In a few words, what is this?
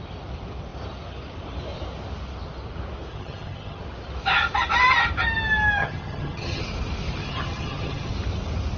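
rooster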